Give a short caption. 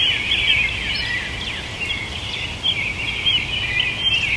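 Summer sunrise chorus of many songbirds singing and chirping at once, their high overlapping notes never pausing, with a steady low rumble underneath.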